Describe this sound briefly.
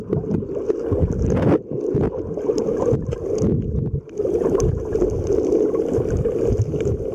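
Underwater sound picked up by a submerged camera: a steady, muffled rush of water with a fine crackle, dipping briefly now and then.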